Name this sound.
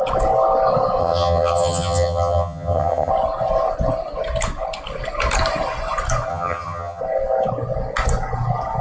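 lawn mower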